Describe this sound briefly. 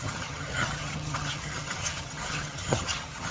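A hiker's footsteps on a leaf-covered dirt trail: irregular crunches and clicks of boots on leaves, twigs and soil.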